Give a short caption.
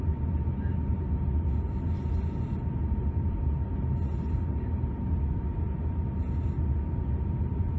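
Steady cabin noise of a Bombardier CRJ-200 regional jet in flight: a deep, even rush of airflow and the drone of its two rear-mounted GE CF34 turbofans, with one constant whine-like tone running over it.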